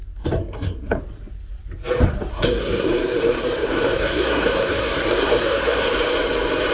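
A few knocks as a drain valve is handled, then, about two and a half seconds in, compressed air and condensate start blowing out of the drain line from a passenger carriage's air-receiver tanks in a steady, loud hiss that goes on.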